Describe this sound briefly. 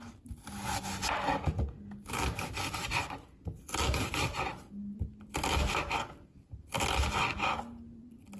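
Kitchen knife cutting a peeled onion on a plastic cutting board.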